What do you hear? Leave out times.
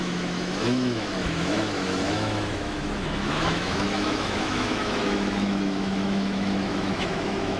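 Supercar engines revving and accelerating, loud.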